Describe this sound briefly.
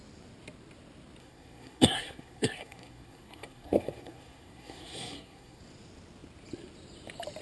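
Paddling a skin-on-frame canoe on still water: quiet paddle strokes with soft splashes and drips, and a few sharp knocks.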